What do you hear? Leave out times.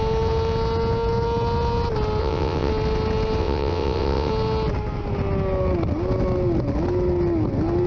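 Suzuki GSX-R600 inline-four engine at high revs on a track lap.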